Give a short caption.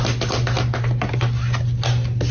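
A deck of tarot cards being shuffled by hand.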